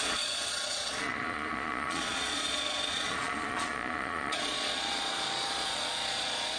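A gouge cutting a spinning cocobolo block on a wood lathe: a continuous rough hiss of the cut over the lathe's steady hum. The cut eases off for about a second around a second in, then resumes.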